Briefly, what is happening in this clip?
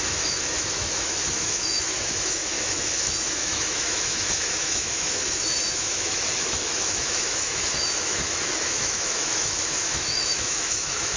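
Freight train's open coal wagons rolling past: a steady rumble and rattle of wheels on rail.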